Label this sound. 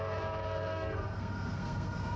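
train horn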